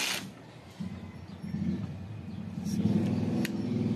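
Cordless drill driving a wood screw into wood, straining. A harsh hissing burst in the first half second, then from about a second in the drill's steady motor drone, which grows louder from about three seconds in.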